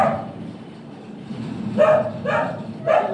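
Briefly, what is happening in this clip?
Dogs barking in repeated short bursts.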